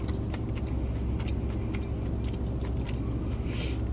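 Close-miked chewing of fried, breaded fast food with the mouth closed: a run of small wet clicks and smacks, with one short crisp crunch about four seconds in. A steady low hum runs underneath.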